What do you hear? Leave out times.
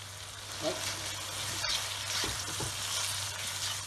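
Spaghetti with cherry tomatoes and shellfish sizzling in a nonstick frying pan while being stirred and tossed with a utensil, with scattered clicks and scrapes against the pan.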